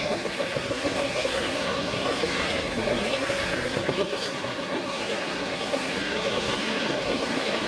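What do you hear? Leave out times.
A CSX intermodal freight train of double-stack container cars and well cars passing at speed: a continuous rumble of steel wheels with rapid clicking over the rail joints, and a steady tone running through it.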